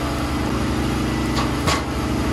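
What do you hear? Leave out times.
Portable band sawmill's gas engine running and sawing through a red pine log. The engine speeds up and slows down several times.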